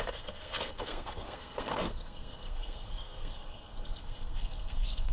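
Clicks and knocks of a faucet and its plastic case being handled and taken apart, several in the first two seconds with the loudest about two seconds in. A low rumble comes up near the end.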